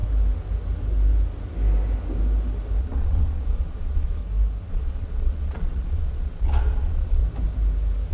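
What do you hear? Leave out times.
Graham Brothers elevator, modernised by Magnusson.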